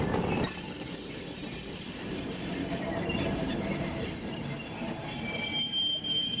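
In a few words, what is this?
train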